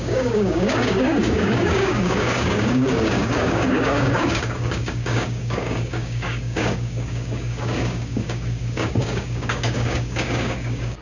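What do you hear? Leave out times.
Machines running to pressurize a soft-shell hyperbaric chamber.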